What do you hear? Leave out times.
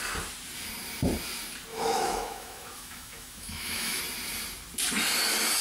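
A man breathing hard through a core workout: a string of heavy, breathy exhales.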